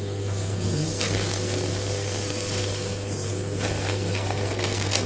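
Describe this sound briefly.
A steady low hum with an even background hiss.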